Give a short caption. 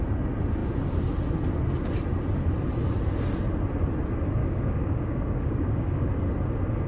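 Steady low rumble of a car's cabin, with faint brief rustles and taps now and then as a shoebox and shoes are handled.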